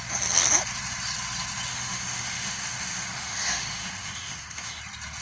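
Combine harvester and tractor engines running steadily while the combine's auger unloads grain into the trailer. A brief sharper sound about half a second in, and another shorter one near the middle.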